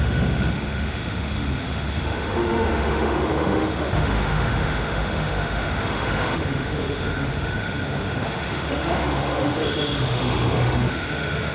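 Motor-driven wooden oil press (chekku) running, its wooden pestle turning and grinding sesame paste in a stone mortar, with a steady low rumble.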